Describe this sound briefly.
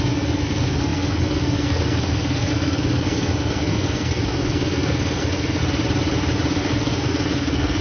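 A vehicle engine running steadily at an even speed, with no revving.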